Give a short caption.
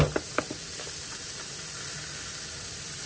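Beef burger patties sizzling steadily on a hot flat-top griddle.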